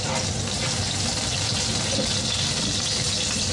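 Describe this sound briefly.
Ginger strips sizzling in hot oil in a non-stick frying pan, stirred with a spatula.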